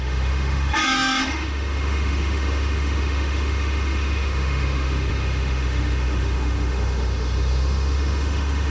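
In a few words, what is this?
crane engine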